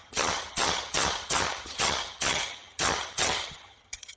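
Eight rapid pistol shots from a Tanfoglio Limited Pro, each a sharp crack with a short echo, about 0.4 s apart, with a slightly longer pause before the last two. A couple of faint clicks follow a little later.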